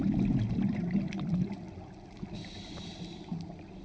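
Scuba regulator breathing heard underwater: exhaled bubbles rumbling and gurgling for about the first two seconds, then a short hiss of inhalation through the regulator past the halfway mark. Faint scattered clicks run underneath.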